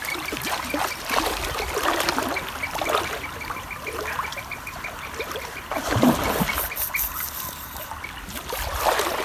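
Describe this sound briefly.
Shallow water sloshing and splashing around wading anglers' legs.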